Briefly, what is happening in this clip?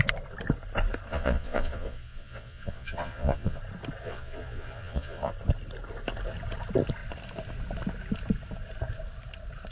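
Underwater sound picked up through a diving camera: a steady, muffled low rumble with scattered clicks and knocks throughout, a few of them louder.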